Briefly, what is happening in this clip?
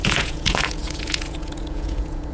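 A utility knife blade cutting into a stiff, crunchy purple sponge block, and pieces being broken off by hand: irregular sharp cracks and crunches, with a few louder snaps.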